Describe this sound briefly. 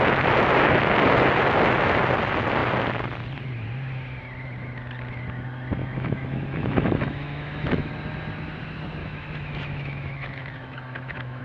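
Motorcycle engine running under way.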